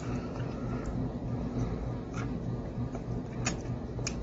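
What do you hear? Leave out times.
A person chewing soft taro fudge close to the microphone, with scattered wet mouth clicks and smacks. A steady low hum runs underneath.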